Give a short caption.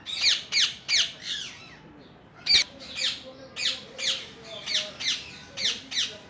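Parakeets screeching.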